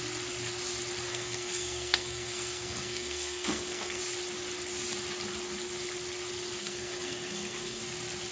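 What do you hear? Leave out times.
Chicken pieces sizzling in hot oil in a wok as they are stirred and turned over with a wooden spatula, the frying giving a steady hiss with scattered scrapes and knocks of the spatula against the pan. The chicken is being flipped after its underside has browned, so the other side can fry.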